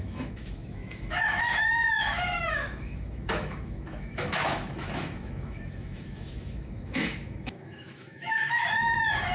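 A rooster crows twice, each crow about a second and a half long, with a few sharp knocks in between.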